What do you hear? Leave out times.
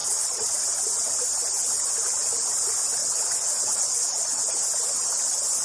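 A steady, high-pitched chorus of insects over the even rush of running stream water, unbroken throughout.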